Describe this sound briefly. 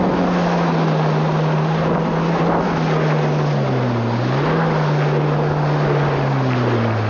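Kawasaki SX-R 1500 stand-up jet ski's four-stroke four-cylinder engine running under way. Its pitch holds steady.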